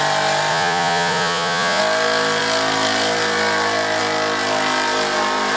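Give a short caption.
Chevrolet pickup's engine running hard at high revs under load while dragging a truck-pull sled.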